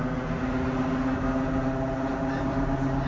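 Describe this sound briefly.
Steady electrical hum from the onboard equipment of a standing Hakone Tozan Railway Moha 1 car, with several pitches held together.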